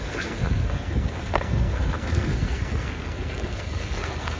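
Wind buffeting the microphone at the seaside, a steady low rumble, with a few faint sharp clicks scattered through it.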